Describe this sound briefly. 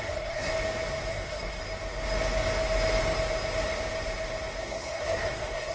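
Test rig of a low-speed direct drive servo motor running: a steady hum with one strong held tone over an even hiss.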